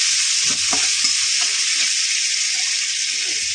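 Chopped onions sizzling in hot oil in a wok, stirred with a metal spatula that scrapes against the pan a few times, most clearly about half a second in.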